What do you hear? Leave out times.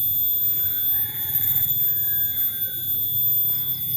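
A coucal calling in short runs of deep, evenly spaced hoots, a few at a time.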